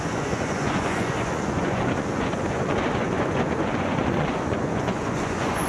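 Wind buffeting the microphone of a camera on the roof of a moving car, over steady road and traffic noise.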